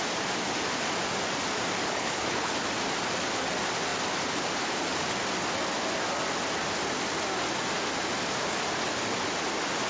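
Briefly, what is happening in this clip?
Mountain creek cascading as white water through a narrow rock gorge: a loud, steady rush of water with no let-up.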